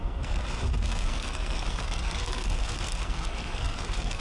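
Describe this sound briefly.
Rain striking a 2010 Toyota Camry's windshield and roof at highway speed, heard inside the car as a steady hiss full of small drop ticks over a low rumble of tyres on wet pavement.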